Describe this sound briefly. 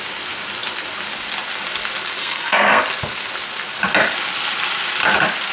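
Chopped red onion and garlic sizzling steadily in hot olive oil in a frying pan on high heat.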